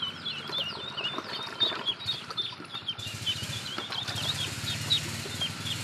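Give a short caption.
Ducklings peeping rapidly and continuously, with water splashing in a plastic basin now and then.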